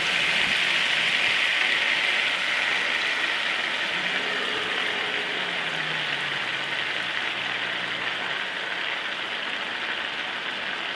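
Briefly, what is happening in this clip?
Raw ground beef sizzling in a hot, oiled cast-iron skillet. The sizzle starts suddenly as the meat is tipped in and slowly eases as it cooks. A few knocks and scrapes of a wooden spatula come as the meat is broken up.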